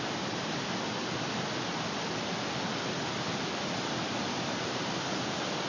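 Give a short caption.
Steady rush of whitewater from the Linville River's falls and cascades pouring through a rock gorge.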